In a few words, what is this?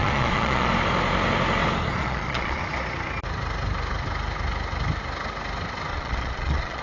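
bulldozer engine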